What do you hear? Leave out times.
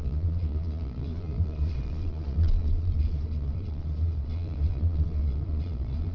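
Car driving at low speed, heard from inside the cabin: a steady low road and engine rumble.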